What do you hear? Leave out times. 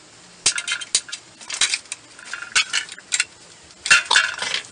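Irregular metallic clicks, clinks and short scrapes from the Porter-Cable PCE700 chop saw being adjusted and handled while its blade is squared up.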